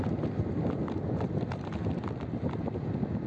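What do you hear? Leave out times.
Wind buffeting the microphone of a phone moving along a road, a steady low rumble, with many irregular clicks and rattles on top.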